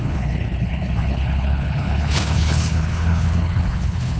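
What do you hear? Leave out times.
Wind rumbling on the phone's microphone.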